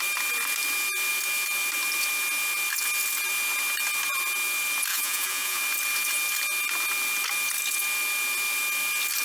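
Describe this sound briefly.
Clay bar and lubricant spray being worked by hand over a car's painted door panel.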